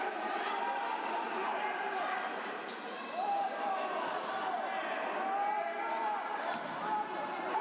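Echoing sports-hall sound of a futsal game: players and spectators shouting at a distance, and the ball being kicked and bouncing on the court, with one sharp kick about two and a half seconds in.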